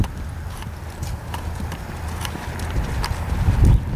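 Hoofbeats of a Quarter Horse mare loping on arena sand: dull thuds with sharp clicks at an uneven rhythm, the heaviest thuds just after the start and near the end, over a low rumble.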